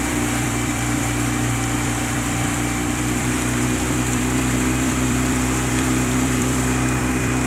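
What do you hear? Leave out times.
Small outboard motor running at a steady speed, heard from aboard the boat it drives: an even drone with several steady low tones that holds without change.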